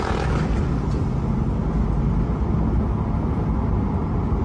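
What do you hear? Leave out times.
A 2002 Chevrolet Camaro Z28's LS1 5.7-litre V8 idles steadily at the exhaust tips.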